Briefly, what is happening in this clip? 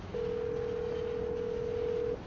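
Telephone ringback tone.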